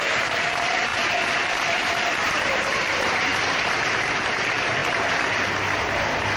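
Applause, a dense crackle of many hands clapping that starts suddenly.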